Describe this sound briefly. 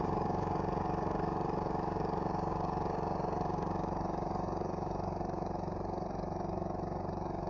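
Small boat outboard motor running steadily at cruising speed, pushing the boat across calm water.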